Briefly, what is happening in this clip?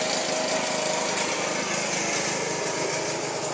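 Steady drone of a small engine, with faint held tones that sink slightly in pitch.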